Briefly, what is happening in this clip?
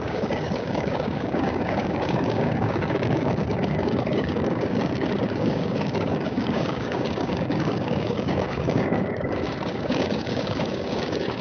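2017 Triumph Bonneville T100's 900 cc parallel-twin engine running steadily while the motorcycle is ridden, mixed with a dense rush of wind noise on the bike-mounted microphone.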